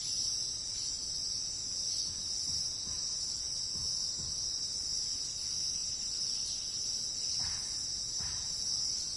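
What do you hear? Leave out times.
Steady, dense chorus of insects, a continuous high shrill that never lets up, with a few faint short chirps scattered through it.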